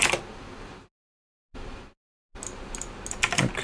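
Typing on a computer keyboard in short bursts of keystrokes, cutting off suddenly to dead silence between bursts.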